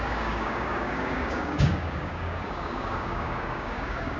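Steady outdoor background noise, a low rumble under a hiss, with one sharp knock a little under two seconds in.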